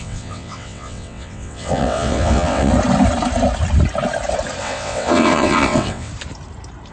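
Toilet flushing a cloth down the bowl: a rush of water starts about two seconds in, with the loudest burst just before the flush ends, then it falls away to a faint trickle.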